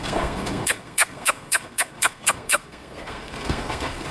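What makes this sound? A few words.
kissing noise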